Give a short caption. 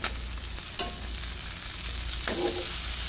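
Cabbage, tomato, onion and sliced hotdog sizzling steadily in a hot wok as they are stir-fried, with a dozen or so sharp knocks and scrapes of the spatula against the pan.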